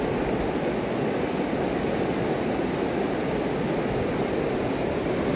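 Shallow river rushing over a gravel bed: a steady, even noise.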